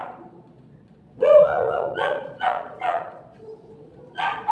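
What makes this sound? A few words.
dog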